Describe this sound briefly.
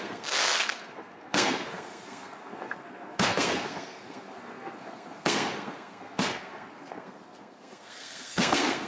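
Bum 'Ogon, batareya!' 13-shot, 1.2-inch consumer firework cake firing: shells launching and bursting in the air one after another.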